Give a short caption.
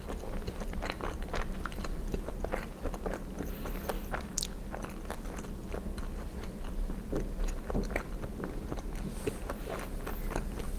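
Close-miked mouth sounds of someone eating poutine (fries, cheese curds and gravy): a steady run of small, irregular wet clicks and crunches from biting and chewing.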